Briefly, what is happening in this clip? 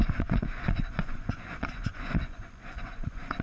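Running footsteps with gear rattling and clothing rubbing against the chest-mounted camera, as an airsoft player moves across grass and through brush.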